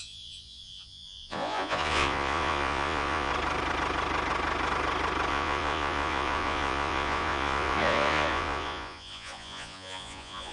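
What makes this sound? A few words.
tractor engine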